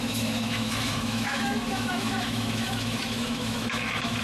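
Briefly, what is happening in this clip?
A steady low hum with faint voices in the background, and a few soft knocks and rustles.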